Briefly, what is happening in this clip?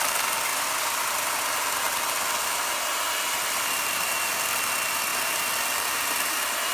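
Chainsaw running steadily with a high, even motor sound as its bar carves away wood from a thick bonsai trunk.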